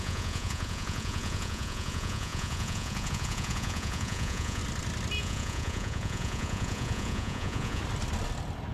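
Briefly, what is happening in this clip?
Road traffic: vehicle engines running and passing close by, a steady low rumble.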